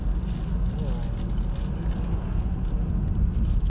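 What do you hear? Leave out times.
Steady low rumble of road and tyre noise heard inside a moving car's cabin.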